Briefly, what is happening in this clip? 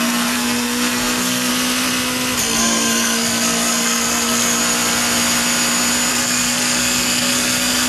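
Caterham's 2.3-litre Cosworth four-cylinder engine, heard from the cockpit, pulling hard out of a slow corner.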